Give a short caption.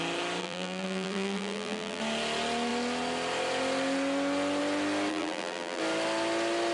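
A tuned BMW 435i's turbocharged 3.0-litre straight-six is run on a chassis dyno through an ARMYTRIX valve-controlled exhaust.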